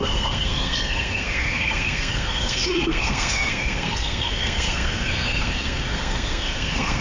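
Forest birds calling steadily in the background, with a few faint clicks and a soft thump about two and a half seconds in.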